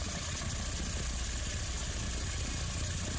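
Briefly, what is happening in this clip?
Vibrating mini ball mill running: a steady low hum from its vibrator motor under the dense rattle of manganese steel balls grinding dry quartz tailings inside the steel drum.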